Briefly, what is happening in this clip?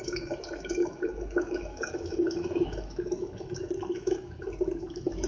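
Hot boiled milk mixture pouring in a thin stream from a steel pot through a stainless-steel mesh strainer into a glass jug, a steady running and splashing sound.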